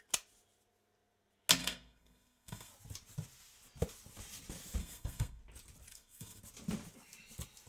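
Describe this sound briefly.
A cardboard box being handled and shifted.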